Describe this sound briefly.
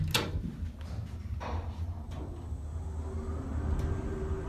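Traction elevator starting a one-floor ride up.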